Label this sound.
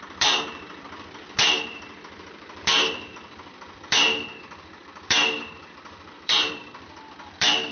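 drilling rig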